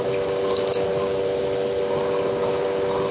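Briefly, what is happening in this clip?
A few faint, sharp computer mouse clicks.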